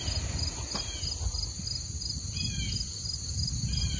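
Outdoor ambience of insects chirping in a steady, rapid high-pitched pulse, with a few short falling chirps over it and a low, uneven rumble underneath.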